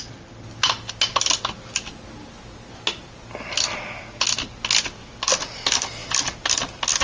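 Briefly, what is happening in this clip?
Hand socket ratchet clicking as bolts on the engine are loosened: a few short bursts of clicks.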